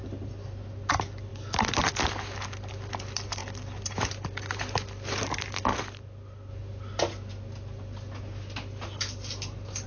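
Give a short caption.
Scattered kitchen handling sounds: rustling and crinkling with sharp knocks and clatters of utensils or cookware.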